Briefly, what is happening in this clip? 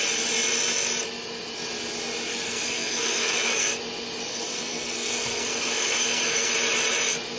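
Wood lathe running with a steady motor hum while a turning gouge cuts the spinning wooden mallet blank.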